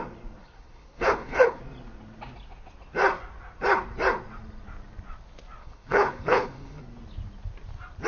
Psarskie village near Srem, railroad tracks - kids chasing hens
as soon as we showed up with the recorders, two kids ran out of the house, chasing their hens for fear we would steal or hurt the animals. the zoom recorders look quite scary, a bit like electroshock guns. both kids and the dog got really nervous.
Śrem, Poland, 8 April 2012, ~15:00